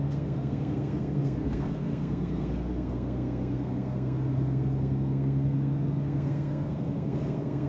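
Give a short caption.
City bus heard from inside the passenger cabin while driving: a steady low drive hum and road rumble.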